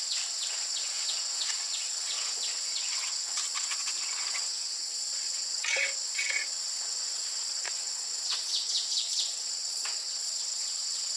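Steady high-pitched chorus of insects, with scattered knocks, taps and scrapes of a mason's trowel and concrete blocks as mortar is spread and a block is set. The loudest knock comes about five and a half seconds in, and there are runs of quick taps a little past the middle and again near the end.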